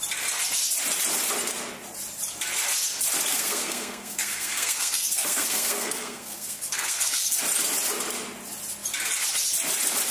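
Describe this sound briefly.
Tin box stamping line running.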